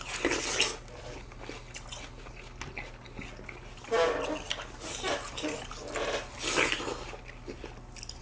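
Juicy, wet bites, slurps and chewing of seedless watermelon slices, in a string of short irregular bursts.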